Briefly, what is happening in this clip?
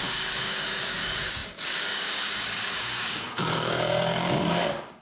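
Cordless DeWalt impact driver and drill driving screws through the wooden attic ladder frame into the header.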